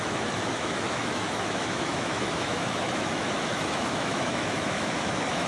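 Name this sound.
stream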